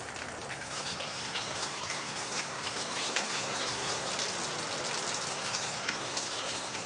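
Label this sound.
rain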